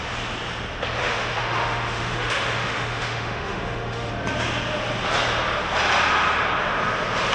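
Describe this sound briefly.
Ice hockey play: skate blades scraping the ice and sticks clacking.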